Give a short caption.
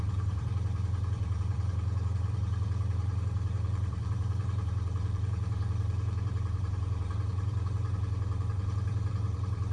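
1965 Pontiac GTO's V8 running at a steady idle just after a warm restart.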